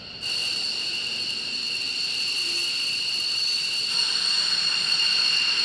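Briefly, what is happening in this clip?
F-15 fighter jets' twin Pratt & Whitney F100 turbofans running at taxi power: a steady piercing whine with two high tones over a rumble.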